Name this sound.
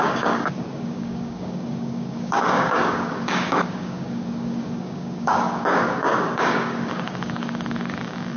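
table tennis ball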